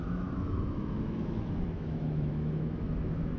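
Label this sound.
siren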